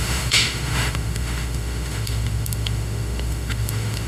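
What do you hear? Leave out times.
Small plastic clicks and taps from handling a glitter glue bottle as its cap is worked off.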